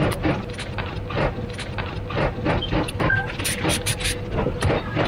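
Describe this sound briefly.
Handling of a black backing disc and a crystal paperweight.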